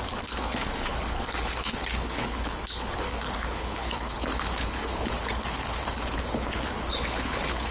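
Close-up eating sounds: chewing and tearing duck meat off the bone, with scattered wet smacks and clicks, the loudest about two and a half seconds in.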